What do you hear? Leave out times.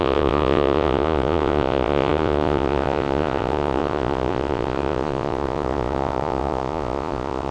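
Boeing 787-9 airliner's jet engines passing by on approach with gear down.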